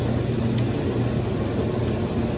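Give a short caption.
Hot tub jets running: a steady rush of churning water with a constant low hum underneath.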